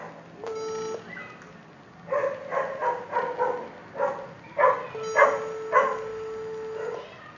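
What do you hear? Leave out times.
Phone ringback tone from a smartphone speaker while a call rings out.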